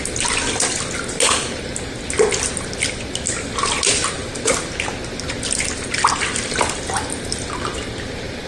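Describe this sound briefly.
Water-filled latex balloons popped with a pin in a tub of water.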